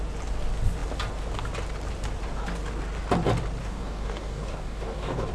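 A few soft knocks and taps from a metal stovepipe section being handled and lifted into place, the strongest a little past halfway, over a steady low rumble.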